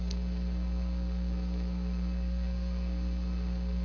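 Steady electrical mains hum with its overtones, an even low drone that does not change, and one brief faint click shortly after the start.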